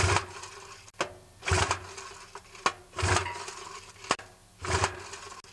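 A 1962 Johnson 3 hp two-stroke outboard is cranked over with its recoil starter four times, about once every one and a half seconds. Each pull is a rasping whir, with a short sharp click between pulls. The cranking is for a compression test, and this cylinder shows low compression at about 70 psi.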